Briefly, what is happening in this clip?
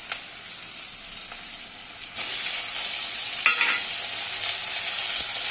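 Onion, garlic and ginger sizzling in hot oil in an iron kadai.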